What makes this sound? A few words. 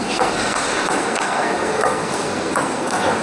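table tennis ball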